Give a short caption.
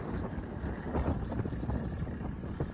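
Motorcycle engine running at steady road speed, with wind buffeting the microphone.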